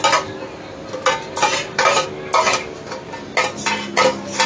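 A metal utensil scraping and knocking inside an opened tin of pork luncheon meat, making a run of about ten irregular sharp clinks.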